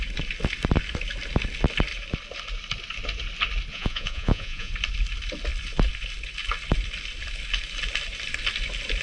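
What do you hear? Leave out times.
Underwater ambience of the sea as heard by a camera below the surface: a steady crackle with many sharp clicks scattered throughout, over a low rumble.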